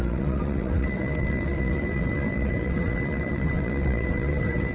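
Fieldpiece SC680 clamp meter's continuity beeper sounding one steady high beep, starting about a second in, as its leads bridge two terminals of a new scroll compressor's motor windings: the near-zero reading of about 0.83 ohms of a healthy winding. A steady low background rumble runs underneath.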